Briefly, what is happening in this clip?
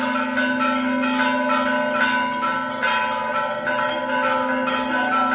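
Hanging brass temple bells struck over and over, rapidly and without pause, during aarti worship. The overlapping strikes blend into one continuous ringing.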